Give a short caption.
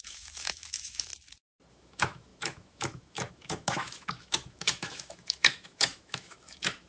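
Hands squeezing and pressing slime, giving wet squelches with sticky clicks and pops.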